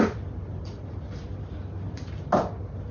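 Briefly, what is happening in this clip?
Three sharp knocks.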